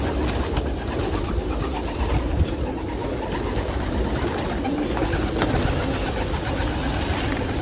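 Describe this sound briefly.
A crowd of racing pigeons cooing together in a loft, a dense steady murmur of many birds at once.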